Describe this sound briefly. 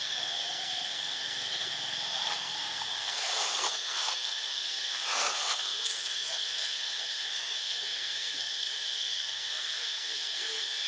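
A steady, high-pitched chorus of insects.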